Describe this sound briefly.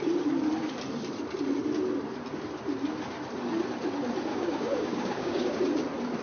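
A loft full of pigeons cooing together, a continuous overlapping low cooing from many birds.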